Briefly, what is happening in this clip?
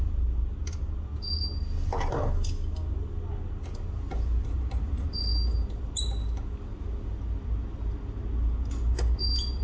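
Small clicks and taps from tools and phone parts being handled, over a steady low hum.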